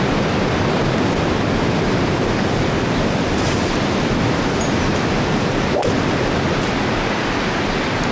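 A golf ball struck with a fairway wood: one sharp crack about six seconds in, over a steady hiss of wind.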